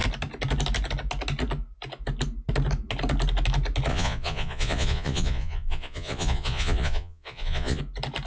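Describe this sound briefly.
Rapid, continuous typing on a Razer Cynosa Chroma membrane keyboard: quiet, mushy key presses with no click, over a steady low hum. The typing stops for a moment a few times.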